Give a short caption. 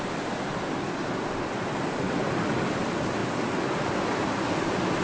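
Ocean surf breaking and washing up a sandy shore.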